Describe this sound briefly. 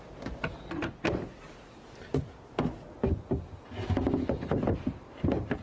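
Plywood storage-compartment lids and floor panels being handled and set into place, giving a series of irregular wooden knocks and taps, about a dozen in all.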